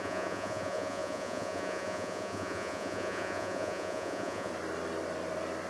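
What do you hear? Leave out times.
Steady background drone of mechanical noise with a faint low hum, like distant traffic or machinery; no distinct events stand out.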